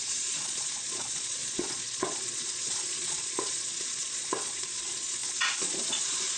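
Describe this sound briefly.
Sliced onion and garlic sizzling steadily in olive oil in the bowl of a Cookéo electric multicooker, sautéing as they turn translucent. Scattered clicks and scrapes come from a spoon stirring them against the bowl.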